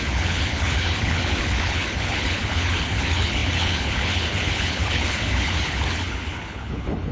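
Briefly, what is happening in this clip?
Shinkansen N700-series trains passing station platforms.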